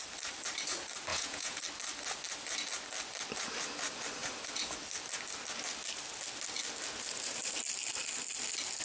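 Rabbit chewing fresh parsley: rapid, crisp crunching at about five bites a second, growing softer over the last few seconds.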